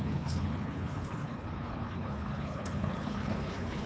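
Steady low background rumble, with no distinct events.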